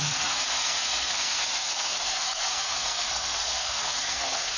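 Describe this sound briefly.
Thin pancake batter sizzling in hot cooking oil in a stainless steel frying pan, a loud, steady hiss.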